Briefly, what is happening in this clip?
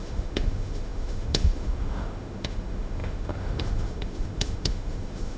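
Chalk writing on a blackboard: irregular sharp taps and scratches as the chalk forms letters stroke by stroke, over a low room rumble.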